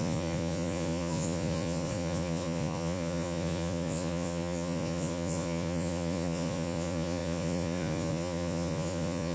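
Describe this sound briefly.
Aquarium pump running steadily, a hum with water running through the tank.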